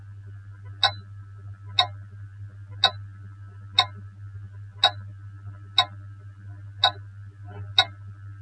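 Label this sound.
clock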